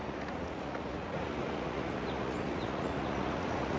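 Steady rushing roar of the Niagara Falls and river, growing a little louder near the end, with a few faint high chirps.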